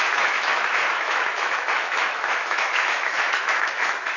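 Audience and people on stage applauding together, a dense clatter of many hands clapping that eases off slightly toward the end.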